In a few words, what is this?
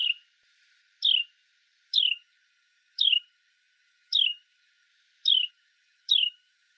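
animal call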